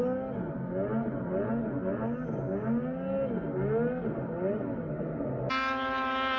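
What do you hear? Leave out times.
Two-stroke snowmobile engines. The rider's 2013 Arctic Cat M800 revs up and down over and over, rising and falling in pitch many times.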